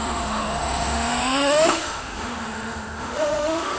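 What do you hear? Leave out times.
Small two-stroke nitro engine of an RC monster truck revving as the truck pulls away.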